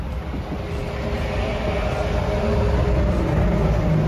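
Low engine rumble of a nearby vehicle with a faint steady hum, slowly getting louder.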